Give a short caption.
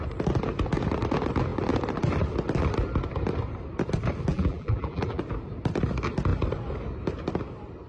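Fireworks display: a dense barrage of aerial shells bursting, with rapid overlapping bangs and crackle.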